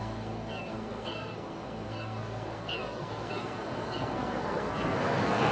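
A flock of seabirds giving short, high calls, each with a quick falling hook, about two or three a second and overlapping, over a hiss of surf and wind that swells toward the end.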